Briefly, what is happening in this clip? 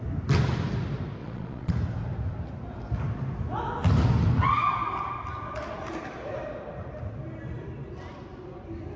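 Volleyball rally on a gym court: scattered sharp smacks of hands and forearms hitting the ball and thuds of the ball on the hardwood floor.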